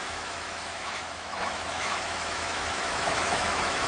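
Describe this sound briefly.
Heavy road-paving machinery running, a steady diesel engine drone with hiss.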